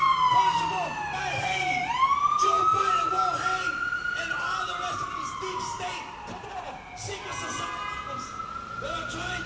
A small group of protesters stands against masks and COVID-19 vaccines mandates.
Using conspiracy theory rhetoric, a man with a megaphone shares his views on mandates.